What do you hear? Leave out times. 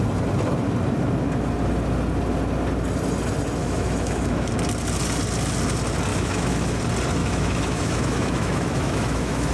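Automatic car wash heard from inside the car: water spray drumming on the windshield and body over the steady rumble of the wash machinery.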